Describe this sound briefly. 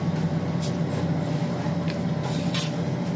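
Steady low hum of room noise with a few light clicks and small handling sounds of kitchen tools.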